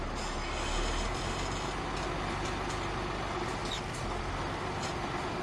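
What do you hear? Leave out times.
Caterpillar 3406 inline-six diesel in a 1994 Ford L9000 truck running steadily while the truck drives.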